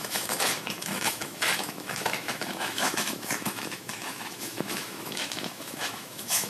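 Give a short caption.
Chihuahua's claws scratching and scrabbling at the mesh and fabric of a soft-sided pet pen: a run of irregular rustles and scrapes as she tries to climb out.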